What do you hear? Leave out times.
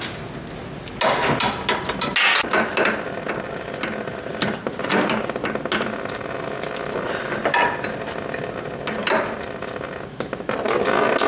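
Wrench clicking and knocking against the plastic radiator drain plug as it is loosened.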